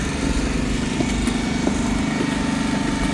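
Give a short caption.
A steady, even engine hum, like a motor vehicle idling, with a few faint clicks over it.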